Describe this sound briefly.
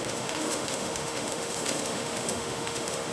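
Okonomiyaki batter of cabbage and seafood frying in a hot nonstick pan: a steady sizzle with scattered small pops and crackles.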